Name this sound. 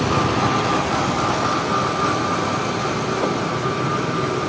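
engine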